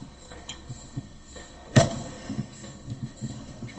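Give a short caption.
Screwdriver knocking and clicking against a microwave oven's turntable synchronous motor and its sheet-metal back panel while the motor is being pried loose.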